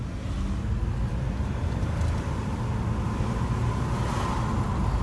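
2007 Toyota Sienna minivan driving with the windows open: low road and wind rumble, with a thin steady squeal that comes in about half a second in. The driver suspects the squeal is a rear brake dust shield or something else touching and rubbing at the rear brakes.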